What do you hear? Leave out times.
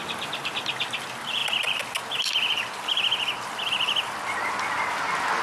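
Outdoor ambience.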